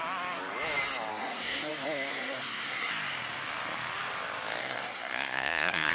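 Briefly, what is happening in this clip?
Several enduro motorcycles revving hard as they climb a winding dirt hill, their engine notes rising and falling over and over.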